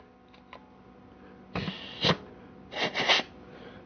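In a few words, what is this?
air blow gun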